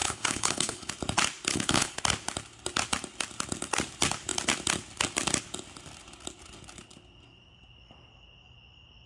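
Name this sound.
firework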